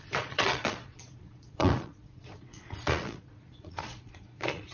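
Tarot cards being shuffled in the hands and then laid down on a table: a string of short papery taps and slaps, the two loudest about one and a half and two and a half seconds in.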